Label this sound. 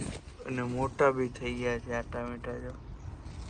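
voice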